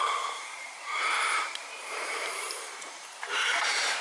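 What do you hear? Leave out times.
A person breathing heavily close to the microphone while walking.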